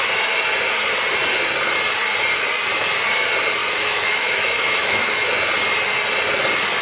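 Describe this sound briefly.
Electric hand mixer running steadily with a constant whine, its beaters whipping butter, powdered sugar and eggs in a glass bowl.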